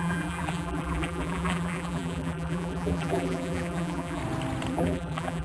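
A low motor hum that shifts up and down in pitch in small steps, with a couple of short knocks in the second half.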